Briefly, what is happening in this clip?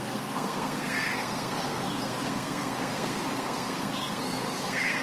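Heavy rain falling in a steady hiss.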